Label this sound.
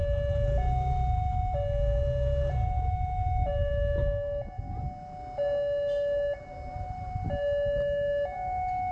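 crossing siren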